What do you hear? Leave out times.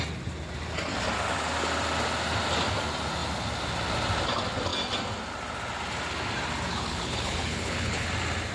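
Heavy vehicle's engine running steadily close by, with road noise over it.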